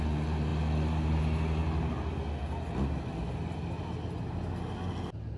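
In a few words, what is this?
bus engine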